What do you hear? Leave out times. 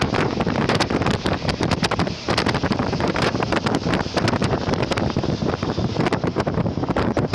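Loud wind buffeting the microphone of a phone filming from a moving vehicle, with constant crackling gusts over steady road and vehicle noise.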